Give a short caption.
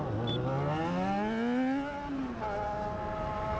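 Motorcycle engine pulling away from a stop.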